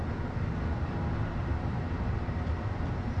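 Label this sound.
crane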